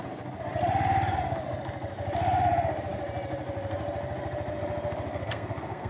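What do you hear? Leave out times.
Small motorcycle engine running while the bike is ridden.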